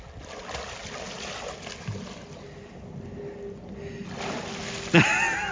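Water splashing and sloshing around a person swimming in a shallow creek, louder about three and a half seconds in, then a loud wordless shout near the end.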